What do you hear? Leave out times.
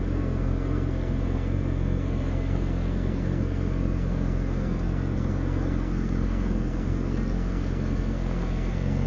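A motorboat's engine running steadily with an even low hum, heard from on board.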